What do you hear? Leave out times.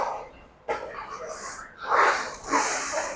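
Several sharp, forceful breaths in a row from a lifter bracing under a loaded barbell before a squat.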